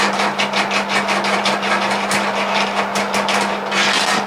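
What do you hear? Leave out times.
Workshop handling sounds: irregular clicks, knocks and light clatter of tools and parts being picked up and set down on a bench.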